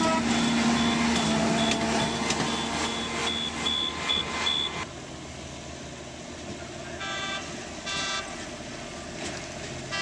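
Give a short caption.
Railroad maintenance-of-way track machines rolling past on the rails, sounding their horns.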